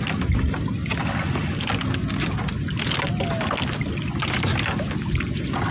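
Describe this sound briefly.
Wet three-ply trammel net being hauled by hand over the wooden side of a small boat: irregular rustles, light knocks and drips over a steady low rush of wind and water.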